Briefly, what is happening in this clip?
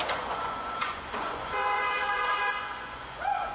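Skateboard wheels rolling on pavement, with sharp clacks and knocks of the board hitting the ground.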